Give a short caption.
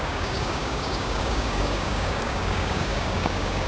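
Road traffic: a motor vehicle's low engine rumble and tyre noise, growing gradually louder as it draws near, with a few faint clicks of handling on the table.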